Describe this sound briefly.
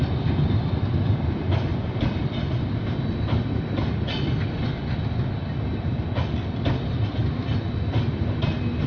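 Passenger coaches of an express train rolling past close by: a steady rumble of wheels on rail, with irregular sharp clicks and clacks as the wheels cross rail joints.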